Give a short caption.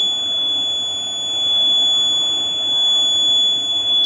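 Piezo buzzer alarm on an accident-detection circuit board, sounding one steady high-pitched tone without a break. It signals that the board has detected a front accident.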